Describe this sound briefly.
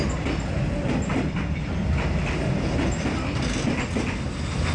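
A train passing only inches away along a narrow street-side track, loud and steady throughout.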